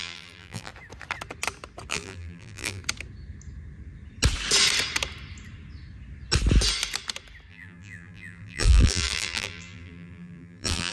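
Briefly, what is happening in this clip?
Custom Vudoo bolt-action .22 LR rimfire rifle firing a timed string.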